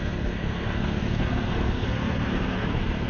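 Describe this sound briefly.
Go-kart engine running at speed around a track, its pitch rising and falling with the throttle.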